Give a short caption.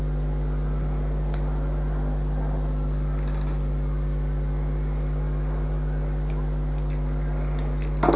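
Steady electrical hum on the recording's sound track, unchanging throughout.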